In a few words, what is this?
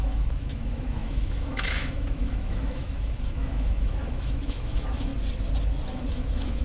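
brush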